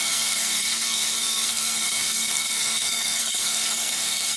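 Heretic 2" x 72" belt grinder running free at 7,000 surface feet per minute, with no work on the belt: a steady hiss with a steady hum underneath.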